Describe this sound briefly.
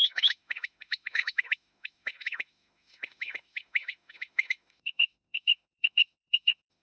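Quail calling: short, high, clipped notes repeated in quick series. At times several calls overlap in dense runs.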